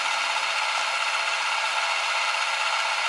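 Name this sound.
car stereo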